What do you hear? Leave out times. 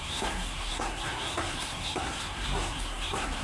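Jump rope skipping on a concrete floor.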